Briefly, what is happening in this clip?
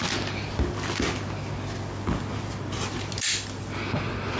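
Cardboard parcel being handled and opened: scattered taps, scrapes and rustles over a faint steady hum.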